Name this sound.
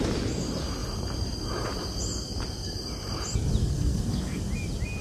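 insects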